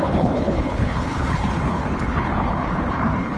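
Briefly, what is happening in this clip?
Jet engines of a Boeing E-3A Sentry running at a distance: a steady rumble with a whine that drifts upward in pitch.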